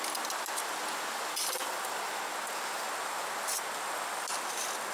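Metal grilling tongs clicking sharply against the grill grate and food a few times, over a steady sizzling hiss of meat cooking on the grill.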